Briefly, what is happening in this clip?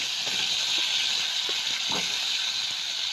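Pieces of cooked chicken curry hitting hot oil in a kadai and sizzling loudly as they begin to fry.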